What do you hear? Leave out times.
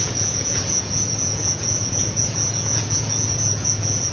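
Insects trilling in a steady, high, pulsing drone, faint, with a low hum underneath and a few light ticks.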